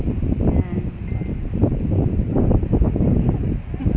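Wind buffeting the phone's microphone: an uneven, gusty low rumble.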